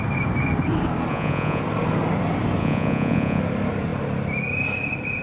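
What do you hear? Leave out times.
Mitsubishi Fuso diesel trucks passing close by, with engine rumble and road noise.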